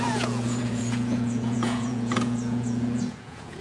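Car seatbelt warning sounding as a steady low tone, then cutting off suddenly about three seconds in as the seatbelt buckle is latched: the warning circuit now senses the belt is fastened. A short high gliding call rises and falls near the start.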